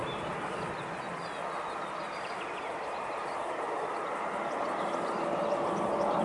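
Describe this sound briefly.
Bombardier CRJ-900 jet on final approach with gear down.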